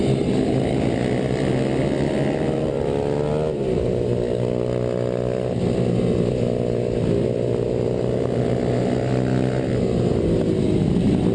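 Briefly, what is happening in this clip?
Single-cylinder four-stroke pit bike engine, a YX 140, heard from on the bike at racing pace, its revs repeatedly rising and falling as it accelerates out of corners and backs off into them.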